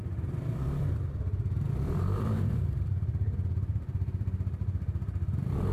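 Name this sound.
motorcycle engine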